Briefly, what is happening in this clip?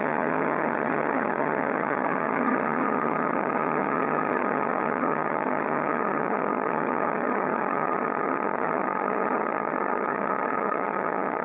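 Double-deck regional passenger train creeping into a station: a steady rumble and hum.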